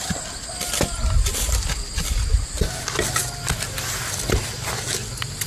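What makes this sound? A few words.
digging pole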